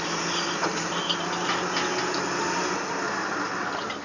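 A motor running steadily with a low, even hum, and a few light clicks and knocks over it.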